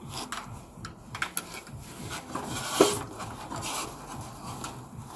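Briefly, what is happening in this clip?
Gloved hands working inside the open lower compartment of a heat pump water heater: irregular scrapes, rustles and small clicks of parts and wiring being handled, with a few sharper knocks.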